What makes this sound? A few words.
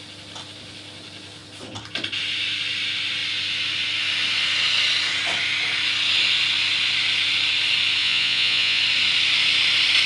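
radio static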